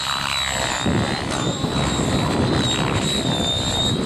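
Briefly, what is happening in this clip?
Radio-controlled model helicopter flying past, giving a steady high-pitched whine that wavers slightly in pitch, over an uneven low rumble.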